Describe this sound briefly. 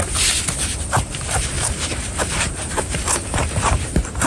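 Dry leaf litter and twigs rustling and crackling underfoot and under hand on a forest floor.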